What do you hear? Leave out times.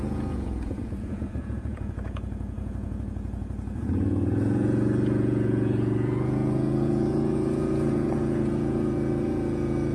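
Can-Am Outlander 650 ATV's V-twin engine running through a loud aftermarket Straightline Performance exhaust while riding.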